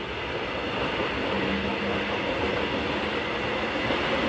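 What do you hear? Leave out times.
Seoul Line 1 Korail electric commuter train pulling away from the station.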